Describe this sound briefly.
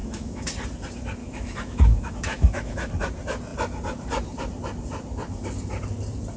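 A dog panting rapidly and steadily.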